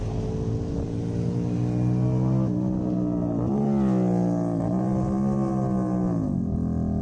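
Suzuki SV650's V-twin engine with a loud aftermarket exhaust, ridden past in third gear and then downshifted toward second and first. The engine note dips and picks up again a few times, is loudest about three and a half seconds in, and drops in pitch near the end.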